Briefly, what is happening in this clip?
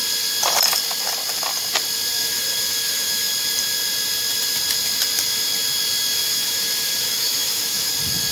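A steady machine-like whine made of several fixed tones runs throughout.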